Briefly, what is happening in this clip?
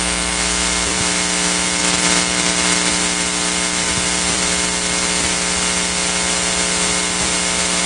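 Steady electrical hum and buzz, a stack of many steady tones.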